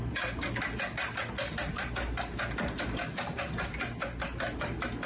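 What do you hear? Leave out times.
Wire whisk beating eggs in a glass bowl, its tines clicking rapidly against the glass.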